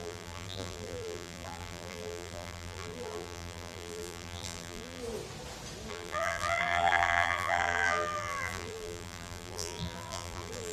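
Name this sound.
rooster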